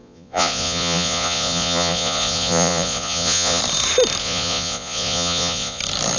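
Homemade Arduino alarm clock going off suddenly about half a second in with a loud noise like a thousand jackhammers, which runs on steadily and stops just after the end.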